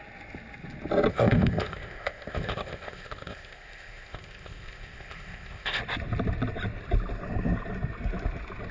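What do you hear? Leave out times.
Underwater noise from a freediving spearfisher swimming with the speargun-mounted camera.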